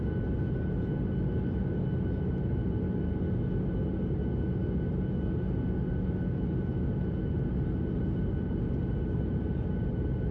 Sound effects > Vehicles
Landing in an airplane + applause + pilote
landing to Marseille inside the aiplane the pilote is speaking recorded with my iphone